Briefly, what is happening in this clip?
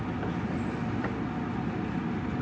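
Steady simmering hiss of a watery masala gravy in a non-stick frying pan over a gas flame.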